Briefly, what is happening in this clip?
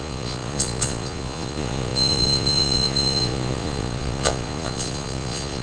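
Motherboard speaker on a PC that will not boot, sounding a POST beep code.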